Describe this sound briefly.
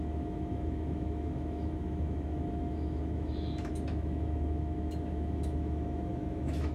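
Inside a moving locomotive's cab.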